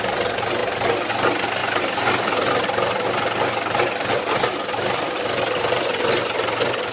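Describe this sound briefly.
Farm tractor's diesel engine running as the tractor drives along a rough dirt track, with a few short knocks.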